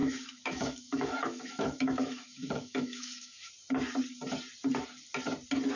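Wooden spatula stirring whole spices in hot oil in a non-stick kadai: repeated scraping strokes about twice a second over the sizzle of the oil, with a short pause partway through.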